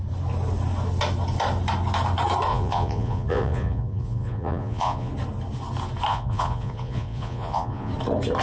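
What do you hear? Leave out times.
Handling noise of a retractable body-measuring tape in its round plastic case: scattered clicks and small rattles.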